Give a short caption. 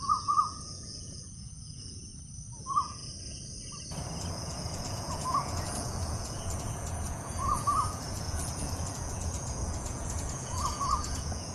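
Outdoor nature soundscape.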